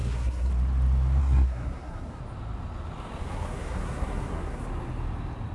Montreal: Queen Mary & Victoria - Queen Mary & Victoria
equipment used: M-Audio MicroTrack II
exploring stream on chemin queen mary